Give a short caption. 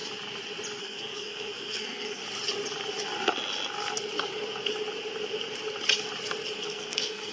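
Outdoor ambience: a steady low hum and a steady higher buzz, with scattered small clicks and patters.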